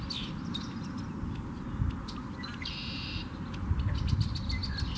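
Wind buffeting the microphone as a steady low rumble that gusts louder a couple of times, with a short bird call about three seconds in and faint high chirps in the marsh.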